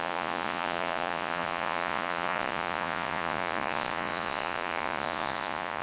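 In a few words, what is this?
thrush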